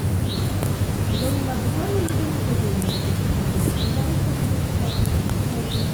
Sasino, summerhouse at Malinowa Road, backyard - fading campfire
campfire burning out. sparse drops of rain falling on the hot ashes, sizzling and evaporating.